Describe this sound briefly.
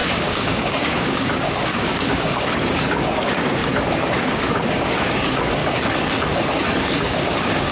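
Paper cup forming machine with a hot-air sealing unit running at speed, a steady, rhythmic mechanical clatter of evenly repeating strokes as it forms cups.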